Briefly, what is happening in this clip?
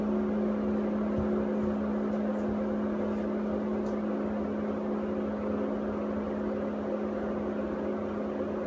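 Steady low electrical or motor hum with one strong tone and a fainter higher one over a soft whir, slowly fading.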